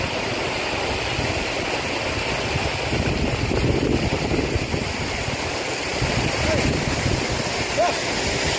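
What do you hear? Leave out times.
Muddy floodwater running across a field in a steady rush.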